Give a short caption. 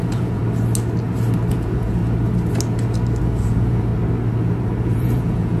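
A steady low hum, with a few light clicks and taps as a black resin watch strap is handled and buckled on a wrist.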